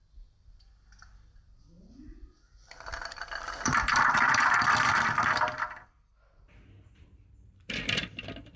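Roasted cashew nuts poured into an empty stainless steel blender jar, clattering against the metal for about three seconds. Near the end, two shorter, quieter bumps as banana slices drop in on top of the nuts.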